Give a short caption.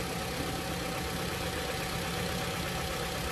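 2008 Mitsubishi Lancer EX four-cylinder engine idling steadily, heard up close under the open hood. The owner has noticed the engine shaking as if about to die at stoplights, which he has been told could be a busted spark plug or ignition coil.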